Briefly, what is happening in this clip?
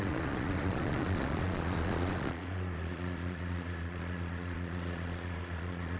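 Model plane's motor and propeller buzzing steadily, heard through an onboard camera's microphone, with the pitch shifting a few times as the throttle changes.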